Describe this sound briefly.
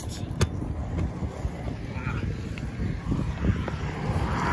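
Phone-microphone handling noise and wind rumble while the exterior service door of an RV's cartridge toilet is worked open by hand.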